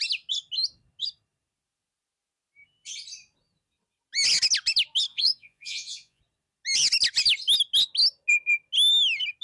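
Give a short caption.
Oriental magpie-robin (kacer) singing loudly in repeated phrases of rapid, varied whistles and harsh chatter.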